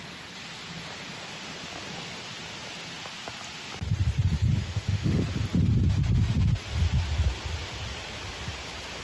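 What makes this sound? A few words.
rain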